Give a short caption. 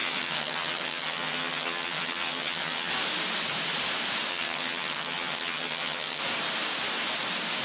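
Minoo Falls, a waterfall of about 33 m, pouring into its plunge pool: a steady, unbroken rush of falling water.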